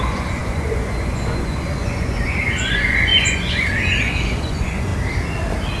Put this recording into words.
Recorded with two DPA 4061 Omni directional microphones in a binaural setup/format. Preferably listen with a decent pair of headphones. Easy and fairly calm evening in village on the outskirts of Amsterdam.